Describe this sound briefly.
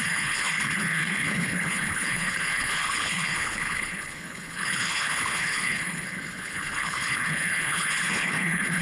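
Small lake waves breaking and washing up over a beach of rounded pebbles.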